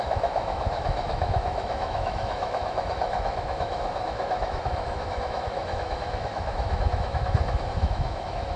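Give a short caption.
Steady outdoor city background: a constant mechanical hum, with wind gusting on the microphone in uneven low rumbles.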